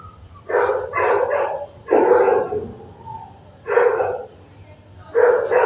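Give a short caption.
Dogs barking in an animal shelter kennel.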